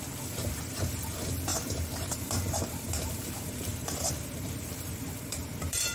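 Metal spatula stirring and scraping a thick onion-spice masala frying in a metal kadhai, with a low sizzle and scattered scrapes against the pan; the masala is nearly done frying. About five and a half seconds in, a single loud metal clink rings briefly.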